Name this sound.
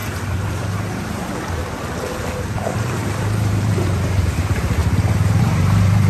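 motor scooter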